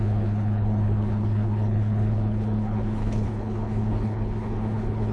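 Jeep Wrangler TJ driving at a steady speed, heard from inside the cabin: an even, low engine and road drone. No whistle or hum comes from the roof-mounted light bar, which is sealed with a cover: the noise fix is working.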